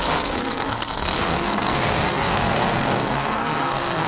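Loud, steady rushing noise on a car dashcam's recording, with a faint low hum beneath it.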